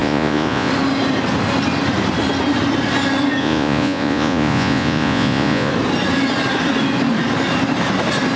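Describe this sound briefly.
Double-stack intermodal freight train's container well cars rolling past at close range: a steady, unbroken rolling noise of wheels on rail with a constant hum.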